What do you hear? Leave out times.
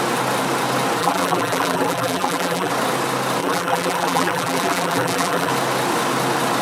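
Large turbocharged inboard marine diesel engine starting up.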